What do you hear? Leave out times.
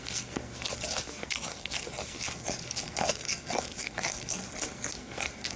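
Close-up chewing of fermented skate (hongeo), its cartilage bones giving many sharp crunches throughout.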